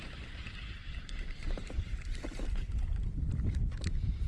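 Wind rumbling on the microphone and water lapping against a kayak on choppy water, starting abruptly just after the start, with scattered light clicks and taps from a spinning rod and reel being handled.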